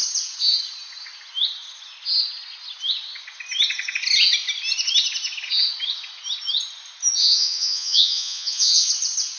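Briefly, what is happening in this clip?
Songbirds chirping and singing.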